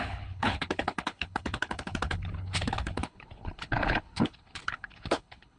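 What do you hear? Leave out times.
Metal hand tools rattling and clinking.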